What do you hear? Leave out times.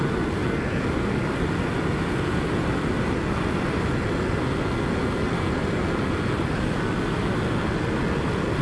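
Motorcycle engine running while riding at speed.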